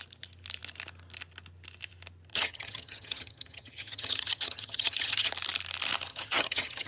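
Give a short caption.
A foil-lined hockey card pack wrapper (2009-10 Upper Deck Victory) being torn open and crinkled by hand.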